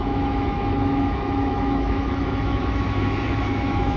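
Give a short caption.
Rhaetian Railway Ge 4/4 III electric locomotive moving slowly along the platform: a steady low rumble and hiss with a couple of held humming tones from its traction equipment and cooling blowers.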